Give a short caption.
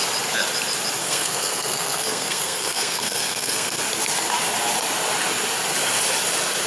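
Steady high-pitched drone of insects over a constant hiss of outdoor ambience.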